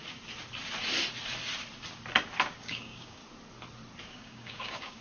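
Close-up eating sounds: chewing, lip smacks and finger licking, with two sharp smacks in quick succession about two seconds in.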